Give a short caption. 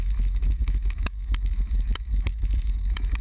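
Loud rumble and rattle from a bicycle-mounted camera jolting over cobblestones, mixed with wind buffeting on the microphone.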